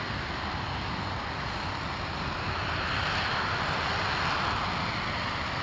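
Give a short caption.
Aerojet Rocketdyne RS-25 liquid-hydrogen/liquid-oxygen rocket engine firing steadily in a hot-fire test.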